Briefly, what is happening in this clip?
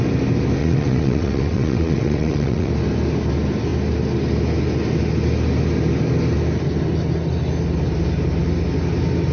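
Steady engine drone and road noise heard from inside the cab of a truck cruising along the highway.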